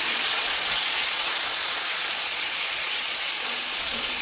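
Squid rings coated in spice masala shallow-frying in oil in a pan, sizzling steadily.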